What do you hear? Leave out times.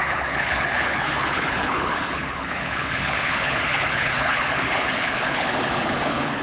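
Intercity coaches and cars passing on a highway: steady engine and tyre noise with a low hum.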